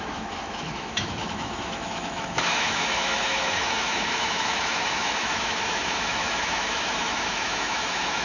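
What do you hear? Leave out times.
KEENSAW KCS-100A automatic circular cold saw for metal bar running in its cutting cycle: a steady mechanical hum with a strong hiss.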